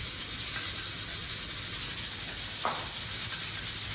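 Kefta sausages, meatballs and chopped onion sizzling steadily in oil in a frying pan, with a single light tap a little under three seconds in.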